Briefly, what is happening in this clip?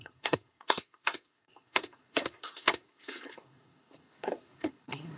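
Pneumatic brad nailer firing nails into pine boards.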